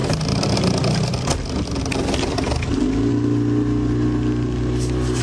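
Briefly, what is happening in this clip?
Fishing boat's motor running, a rough, even engine noise.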